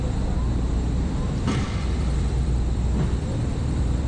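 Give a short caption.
City street traffic: a steady low rumble of engines and passing vehicles.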